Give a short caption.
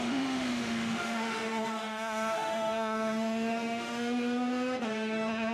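Race cars at full throttle on a hillclimb, engines revving hard and shifting up and down through the gears. There are three passes.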